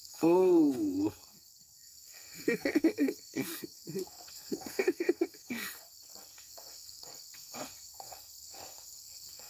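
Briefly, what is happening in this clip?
Steady high insect chorus of crickets or cicadas, with scattered light knocks.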